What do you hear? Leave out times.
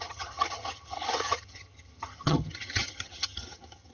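Handling noises.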